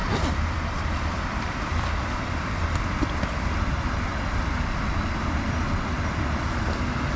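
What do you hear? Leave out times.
Stream water trickling and gurgling, with a steady low rumble of wind on the microphone.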